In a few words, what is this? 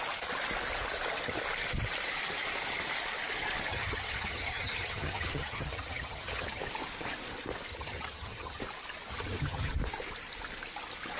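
running water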